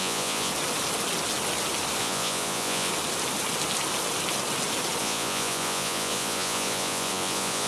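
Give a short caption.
Steady rain falling: an even hiss with scattered drops ticking through it.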